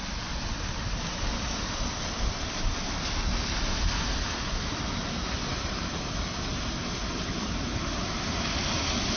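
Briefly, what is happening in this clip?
Wind buffeting the microphone in gusts over a steady hiss of rain and water on a flooded road.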